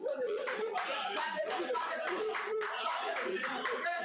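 Prayer voices raised aloud together, several at once, with hand clapping throughout.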